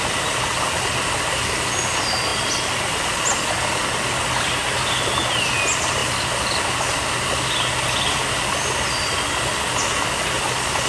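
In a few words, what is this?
bird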